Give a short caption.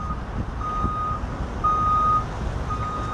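Chevrolet Kodiak 5500 service truck's engine running as it manoeuvres.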